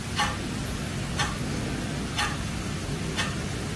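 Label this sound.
clock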